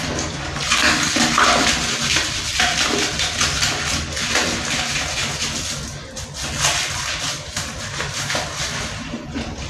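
Toilet brush scrubbing inside a porcelain toilet bowl, its bristles swishing through foamy water and cleaner in quick, uneven strokes that grow fainter towards the end.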